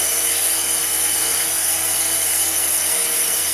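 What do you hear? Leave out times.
FANUC CNC drill and tap centre running a program, its spindle turning a small milling cutter at around 4,000 rpm while the table moves to interpolate in aluminium. The sound is a steady high whine and hiss over a low hum.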